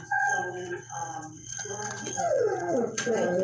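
A dog whining in a string of short, high cries, then longer wavering, falling howl-like cries near the end.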